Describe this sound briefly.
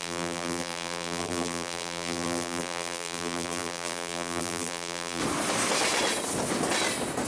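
Freight train tank cars rolling past at close range: a steady rush of steel wheels on rail with repeated clickety-clack as the wheels cross rail joints.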